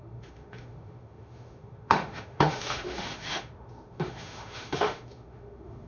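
Metal spoon clinking against a plastic basin and stirring soapy water, mixing in a spoonful of hydrogen peroxide: a few sharp clinks about one and a half seconds in with a second of swishing after, then more clinks and swishing about four and four and a half seconds in.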